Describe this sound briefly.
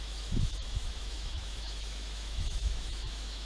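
Background room noise.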